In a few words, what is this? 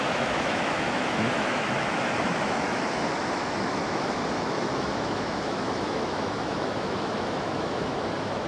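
river rapids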